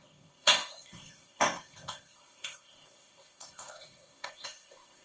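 Close-up crunching and chewing of deep-fried shrimp, heads and shells included: a run of crisp clicks and crackles, with the two loudest crunches about a half and one and a half seconds in.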